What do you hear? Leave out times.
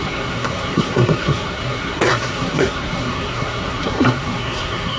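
Steady background hiss with scattered sharp clicks and knocks, as of small objects being handled.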